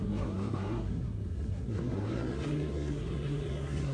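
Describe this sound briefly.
ATV engines idling and revving up and down over and over as the quads claw through a muddy gully, several engines overlapping.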